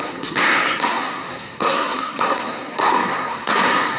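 Pickleball paddles striking a plastic ball in a fast rally: about seven sharp hits with a short ring, most about half a second apart.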